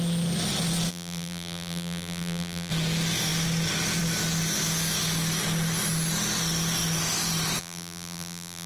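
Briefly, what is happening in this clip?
Oliver pulling tractor's 10.3-litre diesel engine running flat out under full load while dragging the weight sledge.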